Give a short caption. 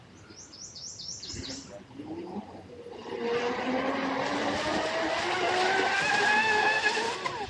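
RC speed boat's brushless electric motor (Rocket 3660, 2150 kV, on a 4S battery) whining under a rushing hiss of water.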